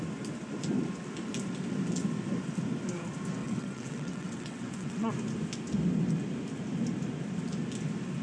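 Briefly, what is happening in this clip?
Heavy rain pouring steadily.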